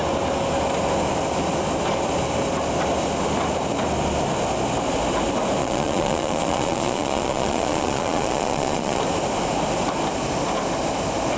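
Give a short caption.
Loud, steady jet-aircraft whine: a rushing noise carrying a high whistle and a lower steady tone.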